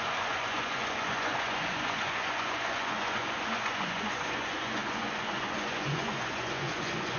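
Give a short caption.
Model freight trains running on a layout's track: a steady rolling rattle of small wheels on the rails, with no distinct knocks or changes.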